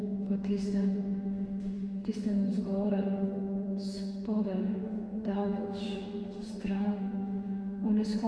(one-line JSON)
{"title": "chamber cistern, wine cellar, Maribor - words, echo", "date": "2014-10-10 11:40:00", "latitude": "46.56", "longitude": "15.65", "altitude": "274", "timezone": "Europe/Ljubljana"}